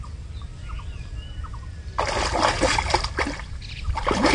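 Water splashing and sloshing at a fishing line in a weedy pond, as a hooked fish thrashes at the surface, in two bursts: one beginning about two seconds in and a shorter one near the end.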